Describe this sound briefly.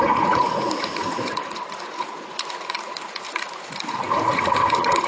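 Scuba regulator exhaust bubbles heard underwater.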